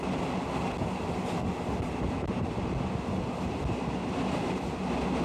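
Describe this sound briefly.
Passenger carriage of a moving Thai ordinary-class train, heard from inside with its windows open. The wheels run on the track in a steady rumble.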